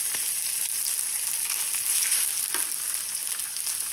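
Cornstarch-coated shaved ribeye sizzling steadily in hot oil in a nonstick skillet, with a few light clicks as metal tongs turn the pieces over.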